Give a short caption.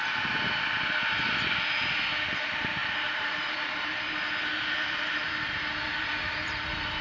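Jet engines of a Condor Boeing 767 taxiing at low power: a steady whine with several held tones over a low rumble.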